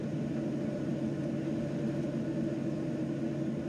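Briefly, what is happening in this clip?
Cabin sound of a Boeing 737-700's CFM56-7B jet engines running steadily at low taxi power: a constant, unchanging hum with a thin steady whine above it.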